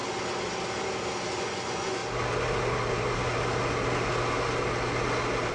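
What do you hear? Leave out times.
Horizontal metal-cutting bandsaw switching on and running steadily while its blade cuts the threaded end off a black iron pipe.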